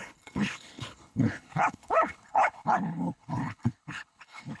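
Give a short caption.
Dogs barking in short clustered bursts while play-fighting, a Saint Bernard wrestling with a local dog.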